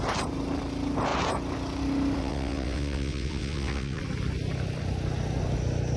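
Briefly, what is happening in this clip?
Motorcycle engine running steadily under the rider.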